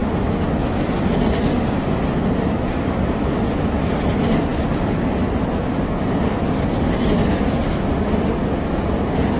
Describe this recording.
Wind power tower, In the parking lot, Zoom H2n MS+XY